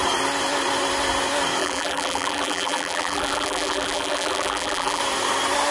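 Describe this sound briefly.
A DeWalt DCM565 18V brushless cordless chainsaw with a 12-inch bar cutting through a log: a click.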